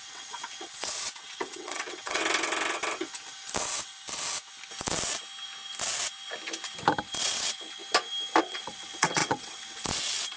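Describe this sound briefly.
A welder laying a series of short tack welds on steel suspension mounting tabs, crackling bursts of uneven length with short gaps between, over a faint steady hum.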